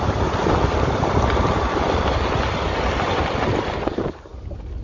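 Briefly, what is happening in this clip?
Honda CR-V rolling along a gravel road: steady tyre and road noise with wind buffeting the microphone.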